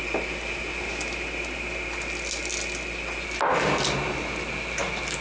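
Wooden spoon stirring ground pork fat in a cast-iron pot, squishing softly, with one louder knock of the spoon about three and a half seconds in.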